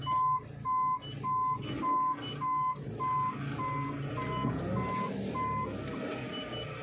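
Forklift's reverse alarm beeping about twice a second over the running engine, the sign that the machine is backing up. The beeps stop about five and a half seconds in, and the engine keeps running.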